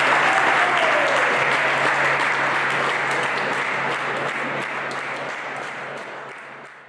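Crowd applauding in a large hall, the clapping slowly dying away over about seven seconds and then cutting to silence just before the end.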